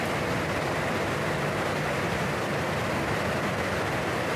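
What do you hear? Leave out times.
Heavy, constant rain: a steady, even hiss of falling water.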